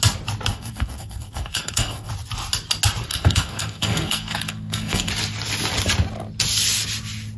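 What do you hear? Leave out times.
A hand brayer rolling tacky acrylic paint back and forth over a gel printing plate, making a quick, irregular run of sharp sticky clicks.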